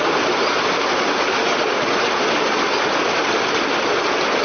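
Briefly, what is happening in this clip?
Water pouring into a narrow canal lock chamber through the opened paddles as the lock fills, churning around the boat's bow.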